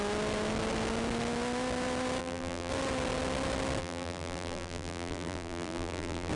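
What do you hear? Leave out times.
Onboard sound of a land speed race car accelerating hard on the salt.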